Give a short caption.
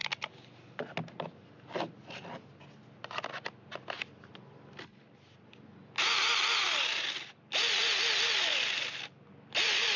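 Battery-powered F.EASY.D 24-volt mini handheld chainsaw running free with no load.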